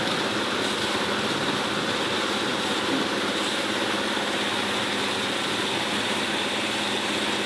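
Steady rush and splash of water from a high-pressure hose jet landing on a pond beside an artificial rock waterfall, over a steady engine hum.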